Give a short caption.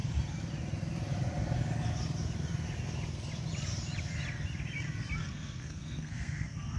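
Outdoor ambience of assorted birds calling and chirping in short scattered calls, over a steady low rumble.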